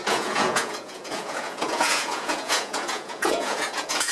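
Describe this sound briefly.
Metal scoop clanking and scraping against a large steel pan as rice is dished out, with ceramic plates clinking.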